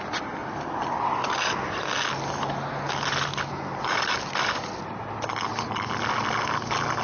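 Bicycle rolling along a concrete sidewalk: steady tyre and wind noise with repeated short scraping and rattling bursts. The sound cuts off suddenly near the end.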